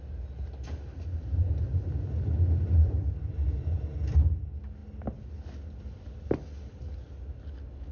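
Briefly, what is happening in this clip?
Seibu New 2000 series electric commuter train running, heard from inside the car above its line breaker.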